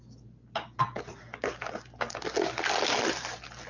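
Clear plastic shrink-wrap being cut and peeled off a trading-card box, crinkling and crackling in irregular bursts with sharp snaps, densest from about two to three seconds in.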